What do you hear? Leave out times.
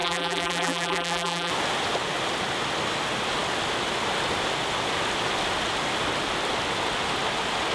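Steady rush of water from a fast-moving mountain stream tumbling over rocks.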